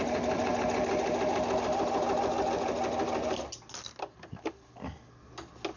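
Toyota RS2000 household sewing machine running steadily through a straight stitch in fabric, its once-seized mechanism now turning freely after repair; it stops abruptly a little over halfway through, and a few light clicks and taps follow.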